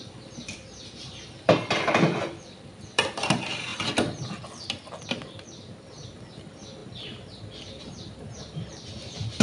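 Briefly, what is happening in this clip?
Metal cookware and a metal skimmer clinking and clattering in irregular knocks against an aluminium pot and a steel bowl while boiled dumplings are scooped out of the water.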